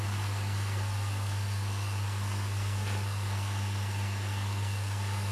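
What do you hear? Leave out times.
Steady, unchanging low hum from the aquarium's running pump and filtration equipment: one deep tone with a fainter overtone above it, over a faint even hiss.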